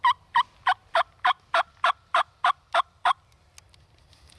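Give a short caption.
Turkey yelping.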